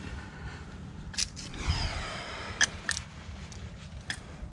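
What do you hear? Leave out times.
Sharp clicks, clinks and light scrapes of climbing gear on a harness, carabiners and quickdraws knocking together, with hands and shoes moving on limestone.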